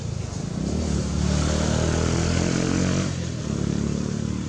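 A vehicle engine running steadily, growing louder from about a second in and easing off a little after about three seconds, as if passing close by.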